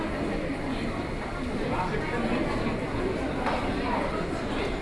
Zhabei District, Shanghai - soundwalk
From the subway underground passage into, After many underground shopping street, Enter the subway station, The crowd, Binaural recording, Zoom H6+ Soundman OKM II